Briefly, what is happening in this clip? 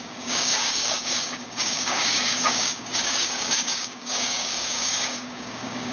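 Compressed-air blow gun blowing cleaning solution off freshly ultrasonically cleaned Mac 10 parts to dry them.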